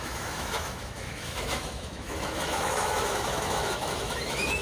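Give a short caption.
Covered hopper cars of a Union Pacific freight train rolling past, giving a steady rumble of wheels on rail. Three brief rising high squeaks come through.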